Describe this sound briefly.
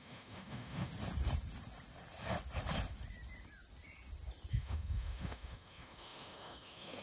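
A steady high-pitched chorus of insects, with scattered rustles and soft knocks from a canvas tent and a rucksack being handled.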